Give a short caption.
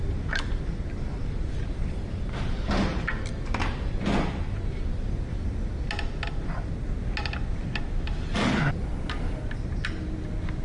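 Scattered clicks and short rustling scrapes of plastic electrical connectors being unclipped and a wiring harness being handled and pulled on the engine, over a steady low hum.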